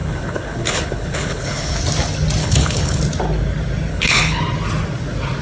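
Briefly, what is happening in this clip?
A pot of corn soup at a rolling boil, bubbling steadily over a low rumble.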